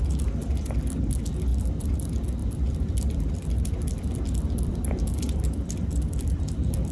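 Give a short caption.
Sugar glider nibbling and crunching seeds and dried corn from a dish: a quick, irregular string of tiny crisp clicks over a low steady rumble.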